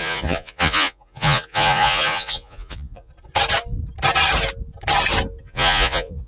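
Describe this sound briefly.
Cordless drill boring into the steel wall of an old air-compressor tank through a hinge's mounting holes.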